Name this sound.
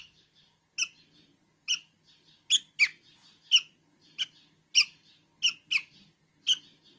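bird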